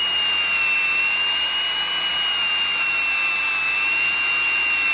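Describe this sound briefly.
Hand-held rotary tool spinning a small polishing wheel against a bare zinc diecast toy car body: a steady high whine that wavers slightly in pitch.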